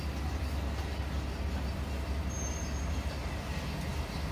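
A steady low rumble, with no clear meowing.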